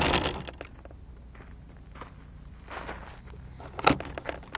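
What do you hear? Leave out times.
RC glider's motor and propeller spinning down.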